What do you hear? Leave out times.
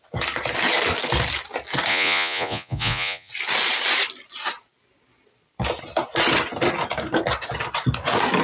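A cardboard trading-card hobby box being opened and its foil packs taken out by hand: irregular bursts of tearing and crinkling wrapper and scraping cardboard, with short pauses in between.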